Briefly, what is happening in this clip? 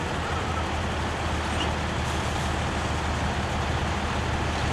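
Heavy truck diesel engine running steadily.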